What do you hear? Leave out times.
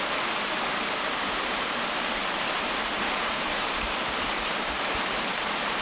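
Water falling like a waterfall in a thin curtain from an aqueduct bridge's trough and splashing onto the river surface below: a loud, steady, even rush of falling water.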